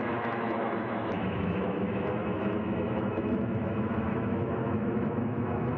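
Four-engine jet aircraft passing low overhead: a loud, steady jet noise with several humming tones running through it.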